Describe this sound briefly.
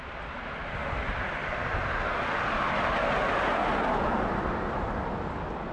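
A passing vehicle.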